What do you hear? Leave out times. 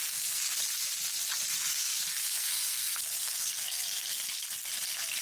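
Marinated chitol (clown knifefish) belly pieces frying in hot oil.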